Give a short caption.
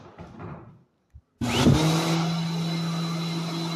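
A few thumps and hurried scuffing steps.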